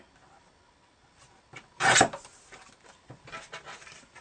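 A paper trimmer cutting through a scrap of card stock: one short, loud scraping cut about two seconds in, followed by lighter rustles and taps of the paper being handled.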